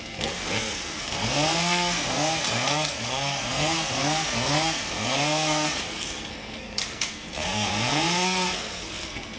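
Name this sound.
chainsaw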